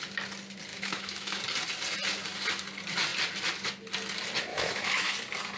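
Crisps rattling and crackling as they are tipped from a crisp packet into a plastic food bag, with the packet rustling: a run of small sharp clicks. There are louder clusters about two and a half and four and a half seconds in.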